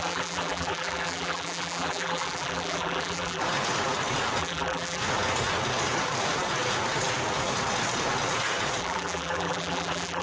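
Motor-driven sugarcane crushing machine running steadily, a constant mechanical drone with a short knock about eight seconds in.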